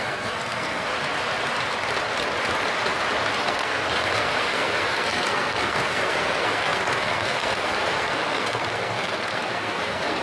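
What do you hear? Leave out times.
HO-scale model train running past: the metal wheels of the coaches rolling along the track with a steady rattle and many small clicks.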